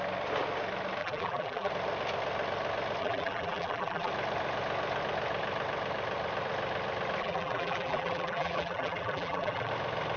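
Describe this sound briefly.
John Deere 2038R compact tractor's three-cylinder diesel engine running steadily while the front loader lifts a heavy tote of firewood on pallet forks.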